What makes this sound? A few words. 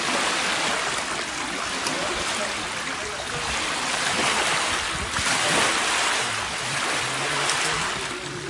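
wind and water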